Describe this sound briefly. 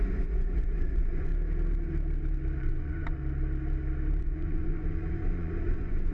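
Honda PCX 125 scooter's single-cylinder engine running on the move, with its note falling and rising several times as the throttle is eased and opened again. A heavy low wind rumble on the microphone sits under it.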